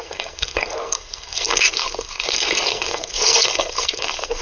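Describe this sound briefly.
Close-miked eating of roast chicken dipped in melted cheese sauce: biting, crunching and wet chewing, a dense run of sharp crackles.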